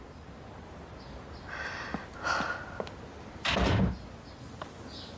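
A single loud thud about three and a half seconds in, short and heavy like a door or a solid object striking, over quiet room tone with a few faint soft sounds before it.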